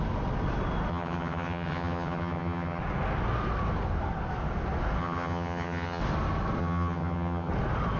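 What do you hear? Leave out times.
Street traffic noise heard while moving along a city road: a steady low rumble of engines and wind, with vehicles passing and a few brief higher tones and sharp sounds along the way.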